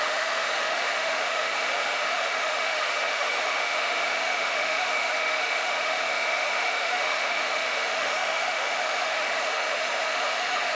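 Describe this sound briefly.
Small handheld hot-air blower running steadily, an even rushing hiss with a thin motor whine, blowing warm air on a cigar box's paper label to soften its glue so it can be peeled off.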